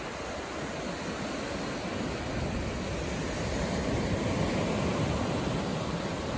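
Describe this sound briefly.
Pacific surf breaking and washing up a sandy beach: a steady, rushing wash of waves.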